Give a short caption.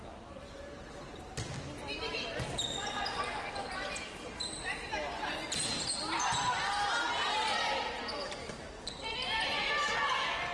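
A volleyball being struck again and again during a rally in an echoing gymnasium.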